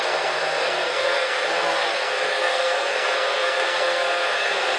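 Small personal blender's motor running steadily as it blends a green smoothie in its tall cup, then cutting off suddenly near the end.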